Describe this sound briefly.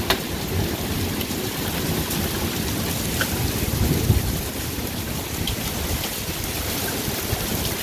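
Thunderstorm noise.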